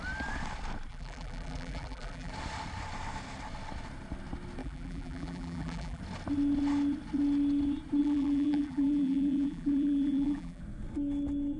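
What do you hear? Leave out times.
Steady low rumble of a vehicle driving along a highway, with road and engine noise.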